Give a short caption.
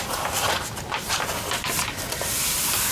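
Crinkling of a diamond painting canvas and its plastic cover film as it is handled, a run of short crackles.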